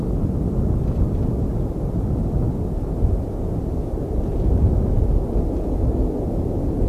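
Low, steady rumble of a Boeing C-17 Globemaster III's four Pratt & Whitney F117 turbofan engines as the aircraft banks away into the distance.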